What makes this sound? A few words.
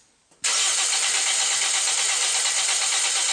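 engine starter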